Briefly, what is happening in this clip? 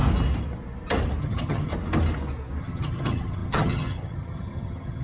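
Autocar ACX garbage truck's engine running steadily while the Curotto-Can's arm grabs and tips recycling carts, with repeated sharp clanks and bangs of carts and recyclables hitting the can.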